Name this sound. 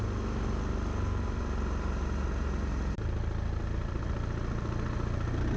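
wind and road noise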